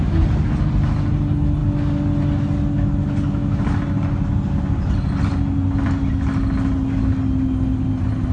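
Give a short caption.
A KMB bus running on the road.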